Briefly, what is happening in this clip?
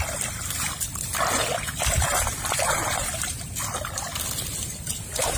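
Hands groping and scooping through shallow muddy water, making small splashes and trickles at irregular intervals.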